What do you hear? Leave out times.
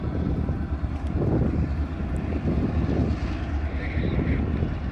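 Reading Blue Mountain and Northern freight train: a diesel locomotive's steady engine drone together with the rumble of freight cars rolling along the track.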